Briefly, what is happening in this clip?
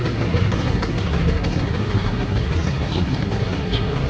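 Electroputere 060-DA diesel-electric locomotive's engine rumbling steadily as it hauls a freight train of open wagons past and away, the sound slowly fading.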